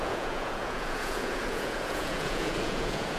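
Surf washing onto a sandy beach, a steady rushing noise that swells a little in the middle, with wind rumbling on the microphone.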